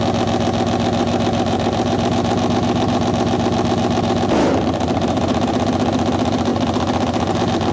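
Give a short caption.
Drag-racing motorcycle engine idling steadily.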